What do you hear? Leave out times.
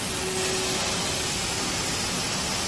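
Industrial CNC laser cutter cutting sheet-metal panels: a steady, loud hiss of gas rushing from the cutting head, unchanging throughout.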